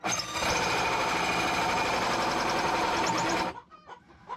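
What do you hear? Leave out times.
Handheld power drill spinning a round rotary head against a wooden plank, running with a steady high whine.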